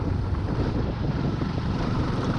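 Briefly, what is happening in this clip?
Motorcycle engine running steadily while riding, with a few brief dips in the engine note.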